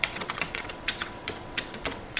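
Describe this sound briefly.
Typing on a computer keyboard: irregular, separate keystroke clicks as a line of code is entered.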